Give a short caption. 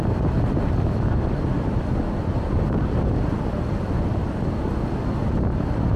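Wind buffeting the microphone over the rush of sea water churned between two ships running close alongside each other under way. A steady, loud, low rumble with no distinct events.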